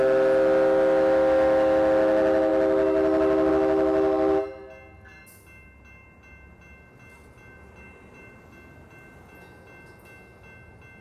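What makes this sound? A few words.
train horn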